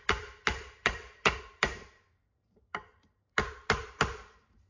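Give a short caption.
The top of a Lead & Steel Pandora pistol red dot sight, mounted on the pistol, hammering a nail into a wooden block.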